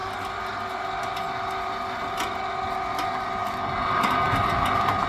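Roofing hoist's winch motor running with a steady whine as it hauls a roof panel up the hoist rail, with occasional light clicks; it grows a little louder about three and a half seconds in.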